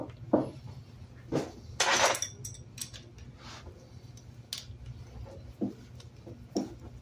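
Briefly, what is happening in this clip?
Wrenches and a metal fuel-hose fitting clinking and clicking as the fitting is worked on and tightened by hand. Scattered sharp clicks.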